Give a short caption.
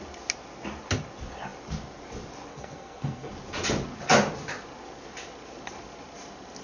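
A door being opened and handled: a series of sudden knocks, clicks and rattles.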